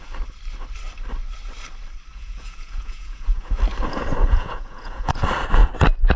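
Handling noise: a jacket rustling as it is shifted on a motorbike seat, then several sharp clicks near the end, over a steady low rumble.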